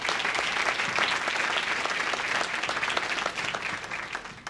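Audience applauding, a roomful of people clapping that tapers off near the end.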